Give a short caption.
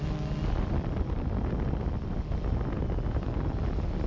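DJI Phantom 2 quadcopter's motors and propellers whirring, heard through the onboard GoPro, with wind buffeting the microphone.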